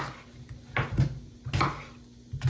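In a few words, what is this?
knife chopping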